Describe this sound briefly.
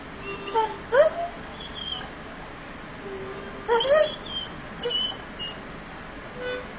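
Irish Setter singing: a run of short whines and upward-sliding yowls in bursts.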